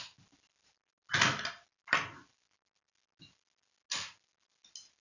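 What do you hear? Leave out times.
K'nex plastic rods and connectors clicking together as they are pressed into place by hand: a string of separate sharp snaps and knocks.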